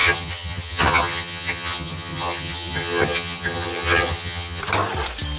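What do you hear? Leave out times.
Wooden spatula stirring chicken curry in a nonstick frying pan, with irregular scrapes and knocks against the pan over the steady sizzle of the frying masala.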